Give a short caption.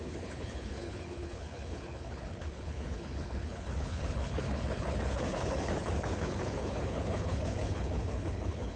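Norfolk Southern mixed freight train of tank cars, covered hoppers and gondolas rolling past, steel wheels clicking over the rail joints over a steady low rumble.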